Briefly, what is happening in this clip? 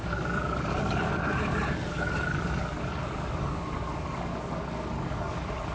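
Boat engine running steadily, with wind and water noise.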